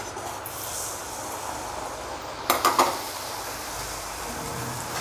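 Murukku, a spiral of rice-flour dough, sizzling steadily as it deep-fries in hot oil in a kadai. About two and a half seconds in there are a few metal clinks, with a couple more near the end.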